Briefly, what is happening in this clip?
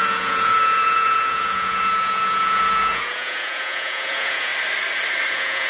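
Skil handheld belt sander running on a wooden bar-stool seat: a steady motor whine over the rasp of the belt on the wood.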